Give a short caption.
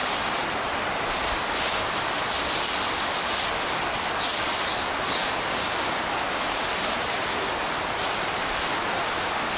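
White-nosed coatis rooting through dry leaf litter: a steady hissing rustle that swells and fades.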